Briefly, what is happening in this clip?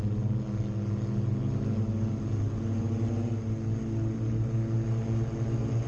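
Four-cylinder engine of an IMCA Sport Compact dirt-track race car heard from inside the cockpit, its revs climbing and falling as it is driven.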